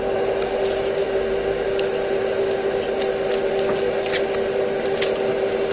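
Scattered small clicks and rattles of a plastic USB dongle and cable being handled and plugged in at the back of a car stereo head unit, a few sharper clicks in the second half, over a steady hum.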